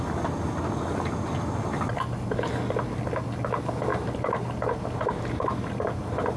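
Small sounds from a litter of young boxer puppies: from about two seconds in, an uneven run of short sharp squeaks and mouth smacks, about two or three a second, then a sudden cut-off near the end.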